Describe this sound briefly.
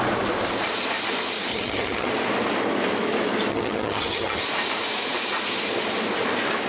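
QJ class steam locomotive working hard as it gets a passenger train under way.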